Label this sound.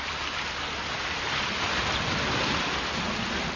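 waves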